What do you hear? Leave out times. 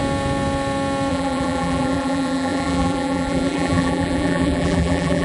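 Onboard sound of a radio-controlled flying wing in flight.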